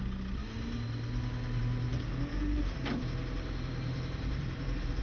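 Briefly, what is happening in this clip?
Telehandler's diesel engine running and revving as the machine carries and lifts a log on its forks.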